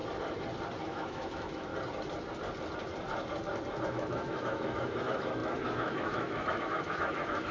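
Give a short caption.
Tinplate model trains running steadily on metal three-rail track.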